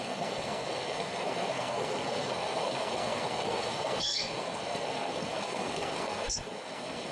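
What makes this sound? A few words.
seedeater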